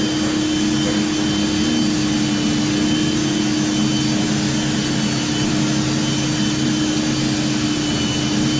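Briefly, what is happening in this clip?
Drill-driven RIDGID K9-306 flexshaft drain machine spinning its cable in a grease-clogged 3-inch drain line.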